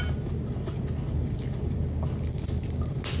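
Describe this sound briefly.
Fried dried fish being torn apart by hand over a plate: faint crackles and soft clicks.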